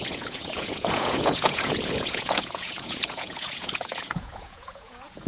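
Kayak paddle strokes dipping and splashing in seawater, with water sloshing around the hull. About four seconds in, the sound abruptly turns quieter.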